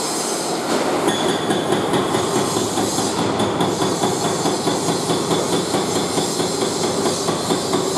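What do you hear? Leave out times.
Hydraulic breaker on a wheeled excavator hammering into a brick wall, a rapid, even run of blows.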